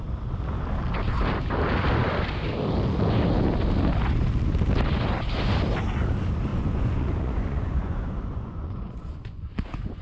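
Wind rushing and buffeting over the camera microphone during a low canopy flight and landing. It is loud at first, then eases off as the flyer touches down and slows, with a few sharp knocks near the end.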